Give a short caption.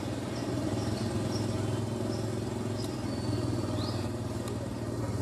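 Outdoor ambience.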